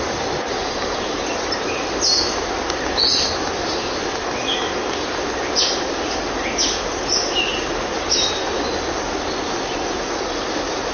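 Small birds chirping in short, scattered high calls over a steady background rush; the loudest call comes about three seconds in.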